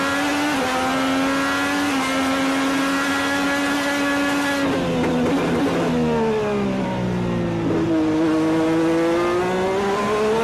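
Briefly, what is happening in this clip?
IndyCar's Honda 2.2-litre twin-turbo V6 at racing speed, heard from the driver's cockpit.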